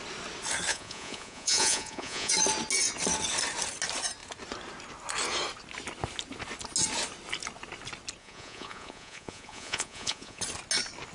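Metal spoon clinking and scraping against a metal bowl while food is dished up, in scattered sharp clinks, a few with a short ring; the loudest come about one and a half to two and a half seconds in and again near the end.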